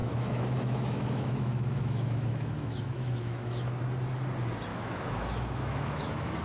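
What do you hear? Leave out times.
Distant Coaster commuter train rolling by, its diesel locomotive a low steady drone that swells and fades. Small birds give many short, high chirps throughout.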